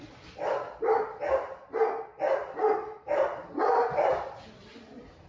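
A dog barking repeatedly, in a quick run of about two barks a second, stopping about three-quarters of the way through.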